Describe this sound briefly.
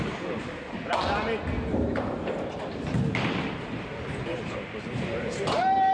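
Nine-pin bowling balls thudding onto the lanes and knocking down pins, several sharp knocks, over constant chatter of voices.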